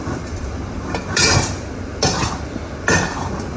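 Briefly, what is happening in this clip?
A spoon knocking and clinking against a mixing bowl while bird egg food is stirred.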